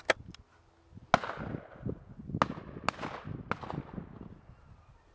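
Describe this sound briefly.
Shotgun shots on a driven game shoot: about seven sharp reports at uneven intervals, some loud and some fainter.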